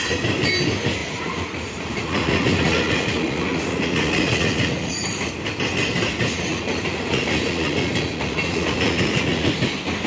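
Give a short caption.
Freight cars of a long train rolling past, their wheels clacking and banging over a railroad diamond crossing in an irregular run of impacts over a steady rumble.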